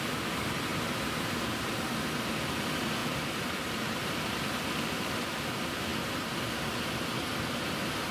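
Steady rush of air streaming over an engineless glider's canopy and fuselage at high speed as it dives down the back of a wingover.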